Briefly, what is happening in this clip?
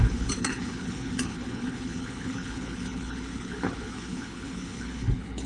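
A few knocks and light clinks of items being handled on a kitchen counter over a steady low hum.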